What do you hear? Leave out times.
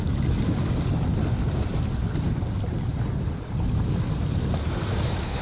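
Wind buffeting the microphone over waves washing against shore rocks, a steady rushing noise.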